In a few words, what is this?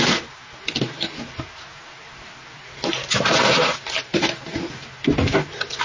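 hand washing laundry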